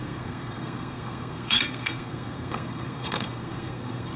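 A few sharp clinks of a small glass bowl knocking against a ceramic dinner plate as it is set down. The loudest is a quick double clink about a third of the way in, with lighter ones after, over a faint steady hum.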